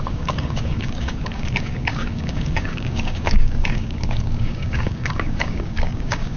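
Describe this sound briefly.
Doberman chewing and gnawing a piece of raw pork skin.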